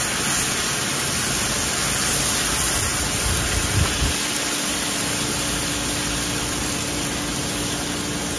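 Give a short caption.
Cochinita pibil (pulled pork) sizzling steadily on a hot steel flat-top griddle.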